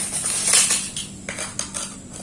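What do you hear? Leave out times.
Hands scraping and picking dried cow-dung crust and thread off a buried pot.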